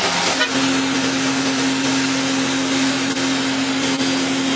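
Slipform concrete curb machine's engine running at a steady speed. About half a second in, the sound changes to a steady, fixed-pitch drone.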